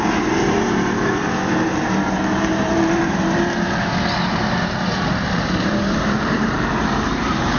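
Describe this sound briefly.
Several dirt-track stock cars racing laps, their engines running loud, the pitch rising and falling as the cars accelerate and back off.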